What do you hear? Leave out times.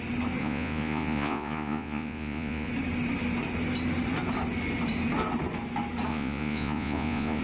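Hyundai 220LC-7 hydraulic excavator's diesel engine running under load with a steady hum, while its bucket scrapes and crunches through soil and stones, with a few sharp knocks.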